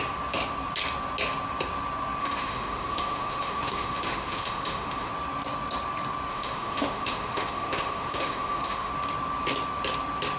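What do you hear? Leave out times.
Metal spoon stirring wet banana bread batter in a ceramic bowl, knocking and scraping against the bowl in quick runs of light clinks. A faint steady high whine sits underneath.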